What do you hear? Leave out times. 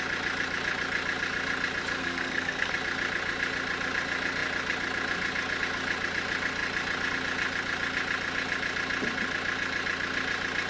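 Sawmill engine running steadily at an even pace.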